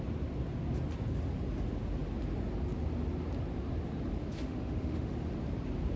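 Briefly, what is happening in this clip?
Downtown street ambience.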